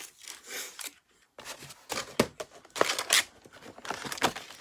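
Clear plastic pencil case and plastic pencil trays being handled: crinkling and rustling of the thin plastic with several sharp clacks. There is a short pause a little after a second in.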